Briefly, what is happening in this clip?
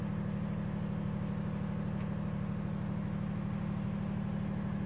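An engine running steadily at idle: an even, low hum with a rapid flutter.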